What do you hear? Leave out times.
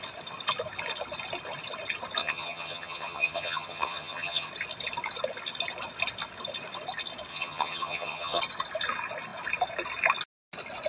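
Aquarium water trickling and dripping steadily, a fast patter of small drips and splashes.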